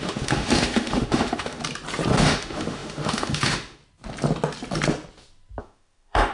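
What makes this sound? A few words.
rummaging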